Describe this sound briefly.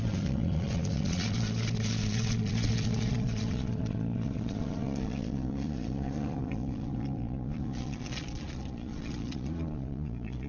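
Eating a carne asada burrito: bites and chewing, with the paper wrapper rustling, heard as many small clicks and crunches.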